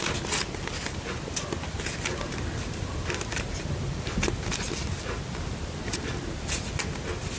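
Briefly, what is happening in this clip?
Sheet of origami paper being folded and creased by hand: faint, irregular crinkles and short, sharp crackles as fingers press the folds.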